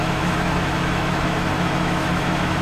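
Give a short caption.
Steady hum of a loud desktop computer's fans, with a few faint clicks.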